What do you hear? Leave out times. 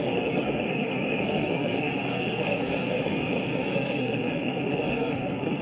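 Long freight train of intermodal well cars rolling past, steel wheels on rail making a steady rumble.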